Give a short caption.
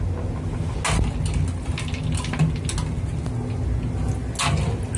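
Hands dredging chicken pieces in flour and dipping them in ice water in steel dishes.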